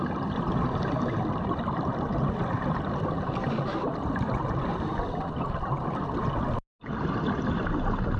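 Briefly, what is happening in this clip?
Steady underwater water noise as heard through a diving camera's housing, an even hiss and rush with no distinct events.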